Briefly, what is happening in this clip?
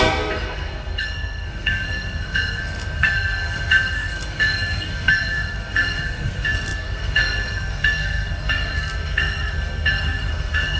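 Union Pacific freight train led by three diesel locomotives approaching with a steady low diesel rumble.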